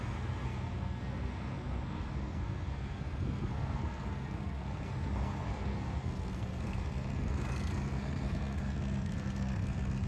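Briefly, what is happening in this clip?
Tractor engines running as a line of tractors drives past.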